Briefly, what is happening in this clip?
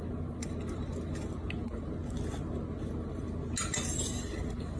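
Metal spoon clinking and scraping against a glass baking dish while scooping powdery cornstarch crumbles, with soft crunching.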